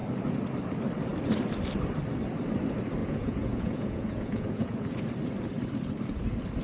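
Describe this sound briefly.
Steady rumble of a miniature railway passenger car's wheels running along the track, with a few sharp clicks along the way.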